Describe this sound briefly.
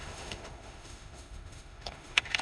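Metal clicks and clacks of a semi-automatic shotgun being handled and its action worked by hand.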